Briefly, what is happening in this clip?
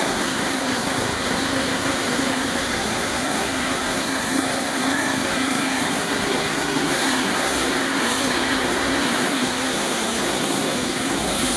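Ford GAA 18-litre V8 tank engine, fuel-injected with twin Garrett turbochargers, running steadily on its very first start.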